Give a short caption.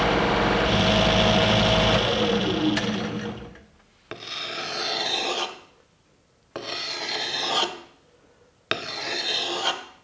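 Drill press motor running a polishing cone while a steel cleaver blade is pressed against it for buffing.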